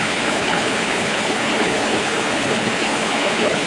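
Steady rushing of falling water, an even noise at a constant level.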